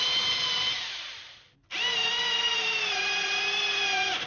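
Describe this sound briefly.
Bosch GBH 24VRE cordless rotary hammer drill running on its rebuilt 24V lithium-ion battery, drilling into a wooden plank. The motor whines steadily, and its pitch sags when the bit bites.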